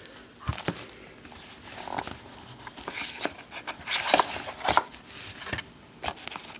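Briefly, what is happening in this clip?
Packaging being handled by hand: plastic wrap crinkling and a cardboard box insert being lifted.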